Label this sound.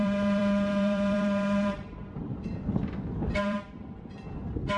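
train horn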